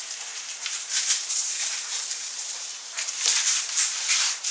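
Hands rubbing dry seasoning into a raw pork loin on butcher paper, the paper rustling. The sound comes as a series of short, hissy scrapes.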